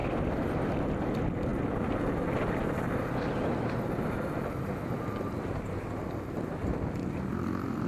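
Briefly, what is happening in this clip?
Dirt bike engine running at low riding speed, its pitch rising and falling with the throttle.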